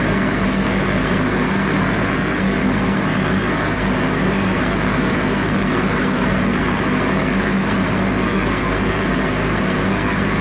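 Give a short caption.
22 kVA Able diesel generator running steadily at about 1,500 rpm while carrying a light load of about 5 kW.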